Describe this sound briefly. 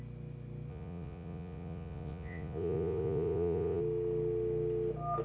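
Cordless phone on speakerphone: a short key beep.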